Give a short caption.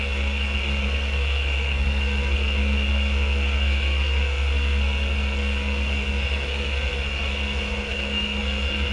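Steady flight-deck noise of an Airbus A319 climbing after takeoff: a deep, even drone of airflow and engines, with a thin steady high whine over it.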